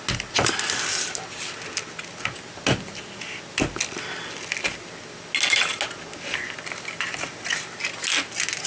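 Scattered light clicks and taps of a plastic pry pick and hand tools on a phone's frame as the battery is pried out. There is a brief scrape about half a second in and a quick run of clicks around six seconds.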